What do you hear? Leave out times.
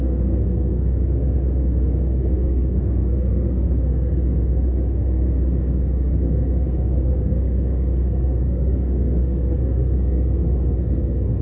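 Steady low rumble of jet airliner cabin noise during descent, engine and airflow heard from a window seat over the wing.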